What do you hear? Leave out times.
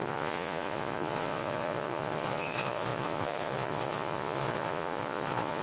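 Automatic dough-sheeting and pastry production line running: electric motors, rollers and conveyor belts making a steady mechanical hum with a thin, constant high whine.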